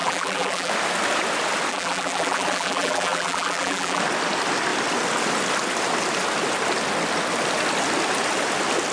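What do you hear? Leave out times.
Shallow mountain creek running and burbling over rocks, a steady rush of water.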